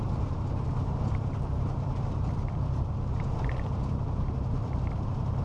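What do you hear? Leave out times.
Inside a semi-truck cab at highway speed: steady low engine drone and road rumble.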